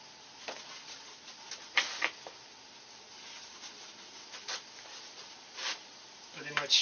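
A few scattered knocks and light metallic clinks as metal pipe parts are picked up and handled. A man starts speaking near the end.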